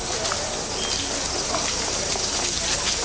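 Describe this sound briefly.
Street ambience of a busy square: a steady hum of distant voices with scattered light clops of horse and mule hooves on cobblestones.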